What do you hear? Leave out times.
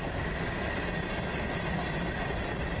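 Freight cars of a CSX manifest train (covered hoppers, boxcars and tank cars) rolling past: a steady rumble of steel wheels on the rails.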